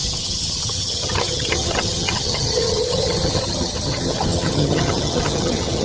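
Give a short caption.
Electric scooter ridden over rough, gravelly asphalt.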